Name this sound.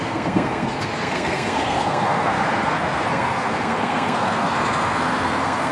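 ambient noise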